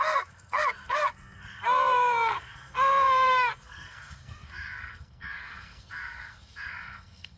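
Crows cawing: four short caws, then two long, loud drawn-out caws, then a string of fainter caws about two a second.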